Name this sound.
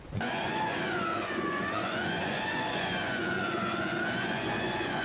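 pot hauler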